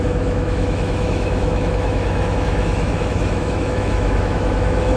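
Steady low engine drone with a constant mid-pitched hum.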